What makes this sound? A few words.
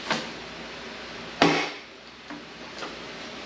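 hand tools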